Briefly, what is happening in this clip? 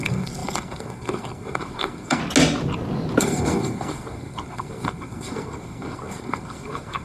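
Biting and chewing a shrimp and vegetable stir fry with lettuce leaves: a run of small, irregular wet crunches and mouth clicks.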